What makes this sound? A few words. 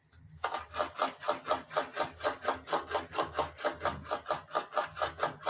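kitchen knife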